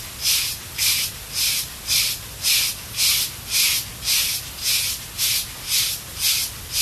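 Wave brush bristles stroking over short hair, a faint soft hiss with each stroke, about two strokes a second.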